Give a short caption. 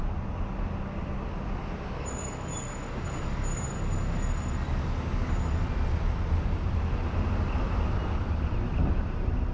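A car driving on a highway, with a steady low rumble of engine and road noise.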